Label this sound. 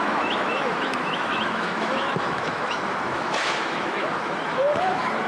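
ball kick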